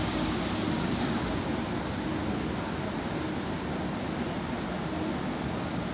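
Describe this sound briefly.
Steady noise of a bunch of track bikes circling a velodrome's wooden boards in the big hall.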